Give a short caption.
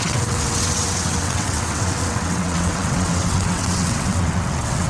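Charcoal grill's electric blower fan running: a steady motor hum with a hiss of air over the coals.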